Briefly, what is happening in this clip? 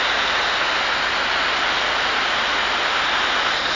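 Steady rush of water spraying from a firefighter's quick-attack hose nozzle, dousing a burning pile of branches.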